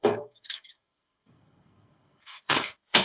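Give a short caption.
Sharp clicks and knocks of steel-tip darts striking and being pulled out of Winmau Blade 5 bristle dartboards.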